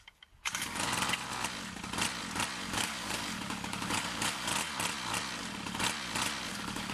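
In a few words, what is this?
dirt bike engine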